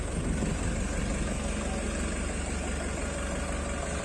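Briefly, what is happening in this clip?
Modified Farmtrac 6055 diesel tractor engine running steadily while the tractor idles and drives about.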